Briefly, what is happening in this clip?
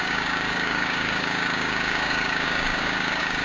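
A portable generator runs steadily.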